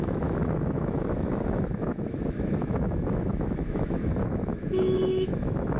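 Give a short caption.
Motorbike riding along a road: a steady engine and wind rumble on the microphone.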